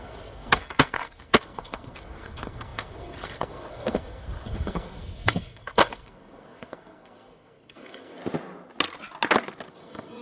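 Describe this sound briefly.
Skateboard wheels rolling on smooth concrete with a low rumble, broken again and again by sharp clacks of the board popping and landing.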